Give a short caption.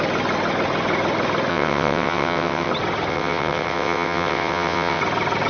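Mini tractor's engine running steadily with a fast, even chugging, like a diesel tractor ticking over while it drives slowly.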